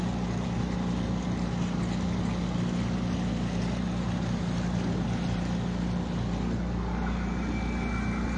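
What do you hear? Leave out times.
A 25 hp outboard motor running steadily under way, a constant low engine drone with the rush of water and air over it.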